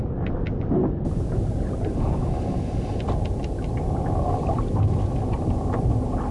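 Wind rumbling on the microphone and water washing against the hull of a small stitch-and-glue plywood dinghy, with faint scattered clicks as a rope line is handled.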